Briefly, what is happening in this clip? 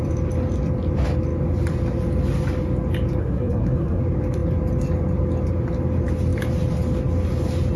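A cat eating dry kibble from a ceramic bowl: scattered small crunches and clicks over a steady low hum.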